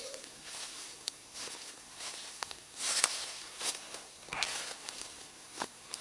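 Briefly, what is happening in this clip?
Footsteps crunching and rustling through dry leaf litter and undergrowth on a forest floor, in uneven steps.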